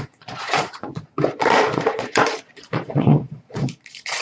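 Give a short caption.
A cardboard box of hockey card packs being torn open and the foil packs handled: a long run of irregular rips, crinkles and clicks.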